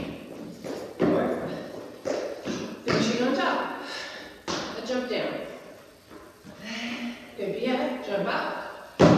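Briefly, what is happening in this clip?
Sneakers thumping and tapping on a plastic aerobic step platform in quick, uneven step-ups and step-downs.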